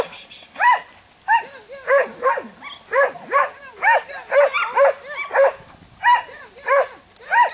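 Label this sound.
dog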